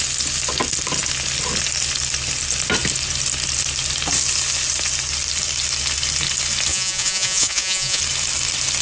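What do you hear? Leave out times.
Sliced shallots dropped into hot oil with fried garlic and chili in a stainless steel pot, sizzling steadily.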